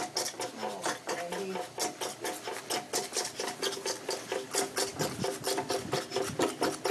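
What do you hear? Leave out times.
Belt-driven vacuum pump running.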